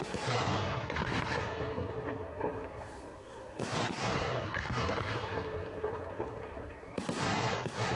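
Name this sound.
fireworks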